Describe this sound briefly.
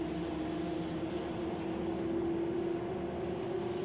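Ikarus 280 articulated bus running under way, heard from inside the cabin. A steady engine and drivetrain drone with a whine that rises slowly in pitch as the bus gathers speed.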